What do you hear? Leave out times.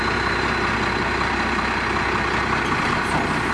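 Ford F800 rollback truck's Cummins 5.9-litre inline-six diesel idling steadily while it drives the bed's hydraulics through the PTO, as the rollback bed is tilted and slid back.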